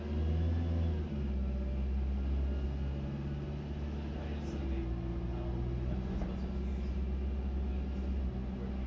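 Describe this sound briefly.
Dennis Dart SLF single-deck bus's diesel engine, heard from inside the saloon, idling steadily.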